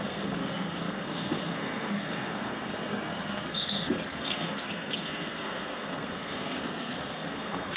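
Steady outdoor background noise with a few short, high bird chirps about three and a half to five and a half seconds in, and a single sharp click near the end.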